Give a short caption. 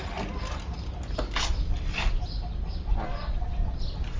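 Domestic chickens clucking, with scattered short scuffs and rustles.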